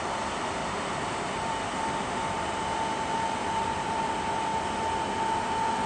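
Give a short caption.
Czech class 460 electric multiple unit braking into a station and coming to a stop.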